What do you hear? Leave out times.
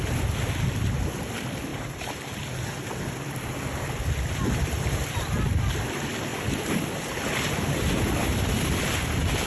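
Wind buffeting the microphone over choppy sea and waves.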